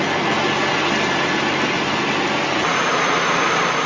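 Steady machinery noise, a motor or engine running at an even level, with a thin high whine joining in about three seconds in.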